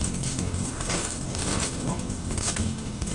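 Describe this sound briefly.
A chainsaw's two-stroke engine running steadily, with a couple of short shouts over it.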